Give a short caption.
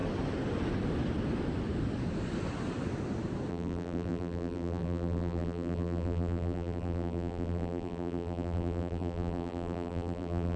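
Ocean surf rushing and washing on the beach in a steady noise, with wind buffeting the microphone.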